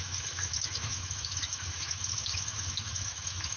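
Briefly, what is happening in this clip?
Garlic and ginger frying in hot oil in a wok: a steady sizzling hiss with many small scattered crackles.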